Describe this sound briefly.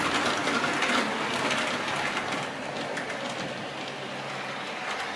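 Model train running on the layout's track.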